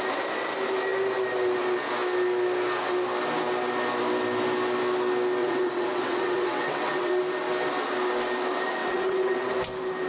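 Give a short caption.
Vacuum cleaner running steadily.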